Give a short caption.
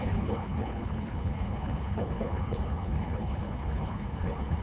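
Hankyu 9000 series electric train, with Toshiba IGBT VVVF drive, running at speed as heard from on board: a steady rumble of wheels on rail with faint rail-joint clacks.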